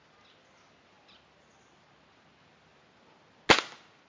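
A single shot from a Precihole NX100 air rifle firing a .177 pellet about three and a half seconds in: one sharp, loud crack that dies away quickly.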